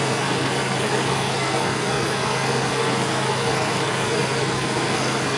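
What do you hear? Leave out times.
Jeep Wrangler TJ engine idling steadily at about 1,050 rpm just after a cold start, heard from inside the cabin, with a steady even hiss over it.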